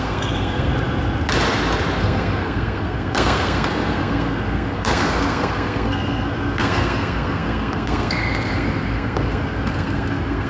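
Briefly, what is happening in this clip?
Badminton racket hitting shuttlecocks in a multi-shuttle drill.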